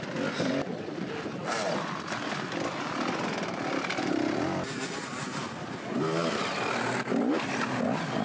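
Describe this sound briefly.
Enduro dirt bike engines revving hard up and down while straining on loose sand.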